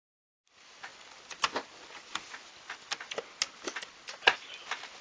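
Irregular sharp clicks and taps from hands handling and positioning fabric at a sewing machine, starting about half a second in after a brief dead gap.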